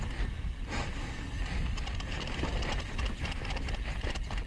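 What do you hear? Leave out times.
Mountain bike descending a rough dirt and rock trail: tyres rumbling over the ground while the bike rattles.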